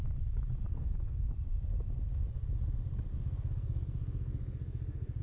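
Motorcycle engine running under way, a rapid, even low thump close to the mic. It gets a little quieter near the end as the bike slows.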